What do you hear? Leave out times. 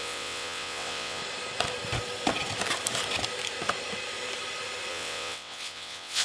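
Cardboard tea box being handled.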